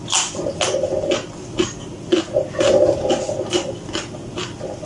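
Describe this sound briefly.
A person chewing and smacking their lips while eating stir-fried instant noodles, a run of short, irregular wet clicks and smacks.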